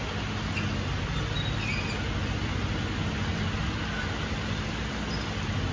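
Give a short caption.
Mercedes-Benz Actros garbage truck's diesel engine idling steadily, with the hiss of rain on wet pavement.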